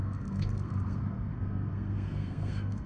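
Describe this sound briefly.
Steady low motor hum at a fixed pitch.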